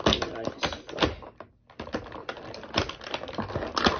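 Clear plastic blister tray crackling and clicking as an action figure is worked out of it by hand, in irregular sharp clicks with a short pause a little under two seconds in.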